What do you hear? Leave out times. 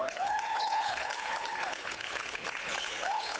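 High school basketball game in a large echoing gym: sneakers squeaking on the hardwood floor in short bursts, a basketball bouncing, and crowd chatter.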